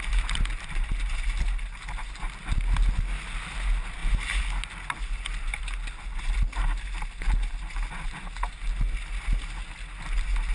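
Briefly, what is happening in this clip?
Mountain bike ridden fast down a wet, rocky trail, heard from a helmet-mounted camera: steady low wind rumble on the microphone, tyres rolling over mud and gravel, and frequent clicks and rattles from the bike over bumps.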